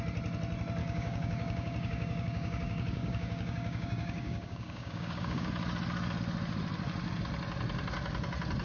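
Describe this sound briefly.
Single-cylinder diesel engines of two-wheel hand tractors running steadily under load while working a flooded rice paddy.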